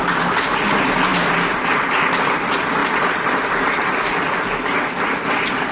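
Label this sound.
applause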